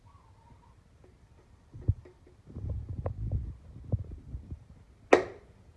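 A coconut being worked open by hand on grassy ground: a dull knock, a run of low thuds, then one sharp, loud crack about five seconds in.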